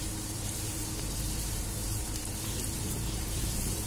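Wheat-dough modaks deep-frying in hot oil in a kadhai, a steady sizzling hiss. A light click sounds about halfway through.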